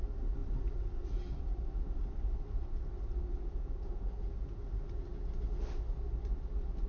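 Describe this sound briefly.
Steady low rumble of an Amtrak Empire Builder passenger car riding the rails, heard from inside the car while under way.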